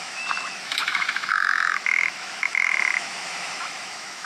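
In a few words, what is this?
ptarmigan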